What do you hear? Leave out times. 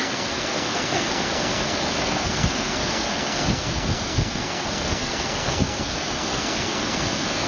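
Wide curtain waterfall pouring into a plunge pool: a steady, even rush of falling water.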